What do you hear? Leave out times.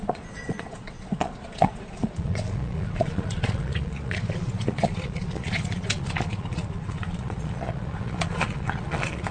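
Dog crunching and gnawing on a raw oxtail bone: a quick, irregular run of cracks and crunches.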